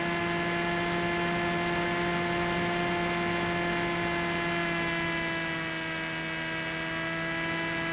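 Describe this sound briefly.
Electric motor and propeller of a Tek Sumo foam flying wing, heard from on board.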